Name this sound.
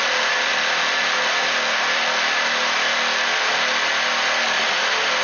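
jigsaw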